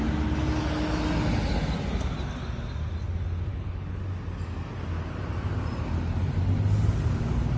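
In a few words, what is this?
dump truck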